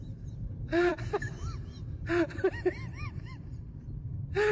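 A person talking in short spells of speech over a steady low rumble.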